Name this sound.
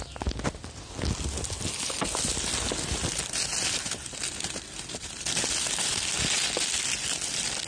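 dry leaves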